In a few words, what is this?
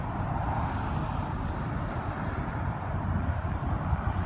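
car engine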